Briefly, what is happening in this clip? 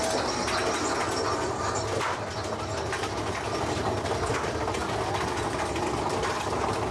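Mine-train roller coaster running along its track: a steady, loud rattle of the cars' wheels on the rails, with many small clicks.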